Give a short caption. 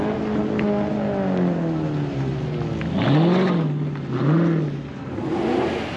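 Car engines revving through loud exhausts, the pitch rising and falling in long sweeps.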